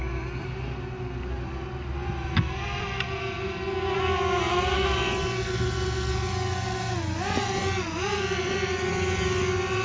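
A quadcopter drone's propellers whining steadily while it hovers low, the pitch wavering and dipping twice near the end as the motors change speed. Two short clicks come about two and a half seconds in.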